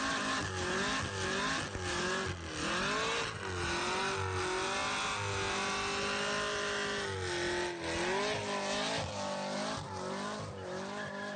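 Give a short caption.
Chevrolet Camaro ZL1's supercharged 6.2-litre LT4 V8 revving hard and repeatedly during a burnout, its pitch rising and falling, over the squeal of the spinning rear tyres.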